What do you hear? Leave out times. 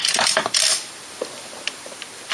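Lightning Adding Machine, a Pascaline-type adder with spring-driven carries, being dialled by finger.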